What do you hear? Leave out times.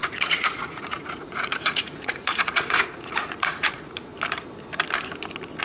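Hard plastic clicks and snaps as the housing of a Kidde P12040 photoelectric smoke alarm is worked and pulled apart by hand, its retaining clips releasing. A few scattered clicks come first.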